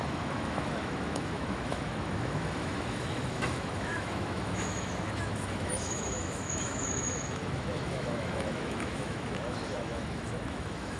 paris, avenue des champs-elysees, traffic
afternoon traffic with pedestrians and a police siren
international cityscapes - topographic field recordings and social ambiences